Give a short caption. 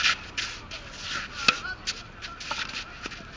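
Tennis rally on a clay court.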